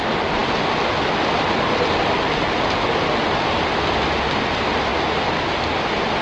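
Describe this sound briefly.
Heavy thunderstorm downpour falling steadily on the street and parked cars: an even, unbroken hiss of rain.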